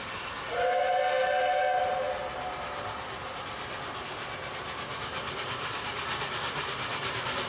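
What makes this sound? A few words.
steam locomotive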